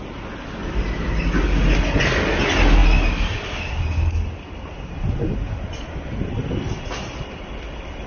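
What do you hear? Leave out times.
Street ambience with a steady background traffic hum.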